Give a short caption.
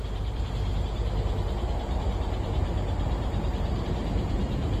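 Outdoor ambience of birds chirping and insects, over a low steady hum that swells and fades.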